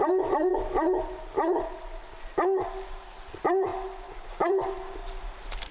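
Hound barking: a quick run of short barks, then slower barks about one a second, each bark rising then falling in pitch.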